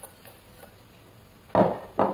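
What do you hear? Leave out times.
A white ceramic bowl and a spatula knocking against a glass mixing bowl as butter and sugar are tipped into it.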